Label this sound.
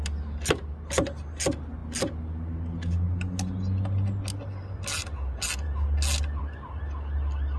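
ratchet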